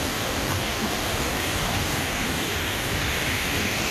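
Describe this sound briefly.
A 63 m twin waterfall crashing into its pool: a steady, loud rush of falling water that does not change.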